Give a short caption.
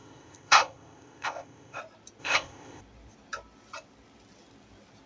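Utensil tapping and scraping in a nonstick electric skillet as a pat of butter is pushed around and spread: a scatter of short clicks and scrapes.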